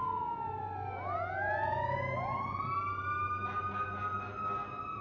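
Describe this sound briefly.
Fire apparatus diesel engine running with a steady low rumble.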